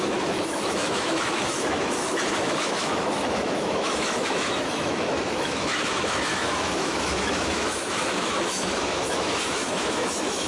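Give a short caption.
Norfolk Southern freight train's tank cars and covered hoppers rolling past close by: a loud, steady rumble and clatter of steel wheels on the rails.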